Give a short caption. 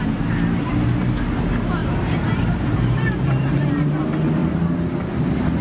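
Busy street-market ambience: many people talking over a steady low rumble.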